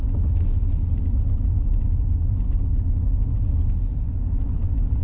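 A vehicle driving along a paved road, heard from inside: a loud, steady low rumble of engine and road noise.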